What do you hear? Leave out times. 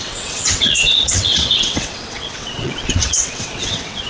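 Small forest birds chirping while a brown bear pads over leaf litter and sniffs at a tree trunk.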